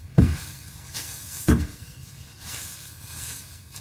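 Rake dragging straw bedding across the coop floor, with two sharp knocks about a second and a half apart as it strikes the boards, then a softer scraping hiss.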